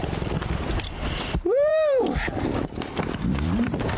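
A single whooping "woo!" from a person's voice about two seconds in. It rises and then falls in pitch over half a second or so, above the steady noise of the film's soundtrack.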